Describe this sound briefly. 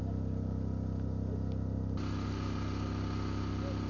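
Engine-driven generator powering the THAAD missile launcher system, running at a steady speed: a low, even engine drone.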